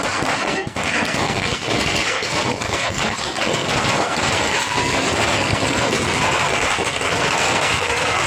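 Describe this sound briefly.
A long string of firecrackers going off in a rapid, continuous crackle of bangs, with crowd noise underneath.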